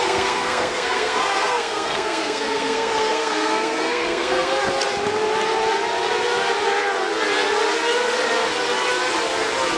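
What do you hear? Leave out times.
A pack of winged sprint cars racing: several engines running together, their pitches overlapping and rising and falling continuously as the cars lap.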